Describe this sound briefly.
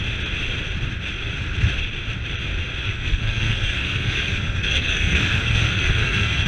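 Steady riding noise from a mountain bike rolling along a dirt track: wind on the handlebar camera's microphone, with the tyres rumbling over the ground.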